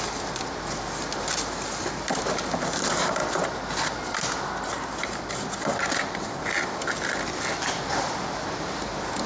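Hands handling a small plastic tuning module and its cable in an engine bay: quiet, scattered clicks and rustles as it is positioned for mounting.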